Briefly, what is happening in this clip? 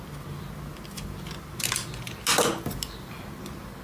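Small screwdrivers prying at the plastic housing of a VW Passat brake pedal switch: about six sharp plastic clicks and snaps at irregular intervals.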